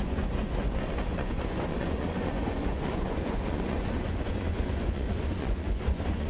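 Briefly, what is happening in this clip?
Freight cars of a long mixed freight train rolling past, a steady rumble of steel wheels on rail with clickety-clack as the wheels cross rail joints.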